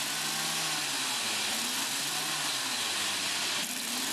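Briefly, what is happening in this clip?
1948 Chevrolet Fleetmaster's inline-six engine running and being revved up and down by hand at the carburetor several times, its pitch rising and falling with each blip. It is now firing on all six cylinders with new plug wires and the firing order corrected to 1-5-3-6-2-4, with a little stutter just off idle.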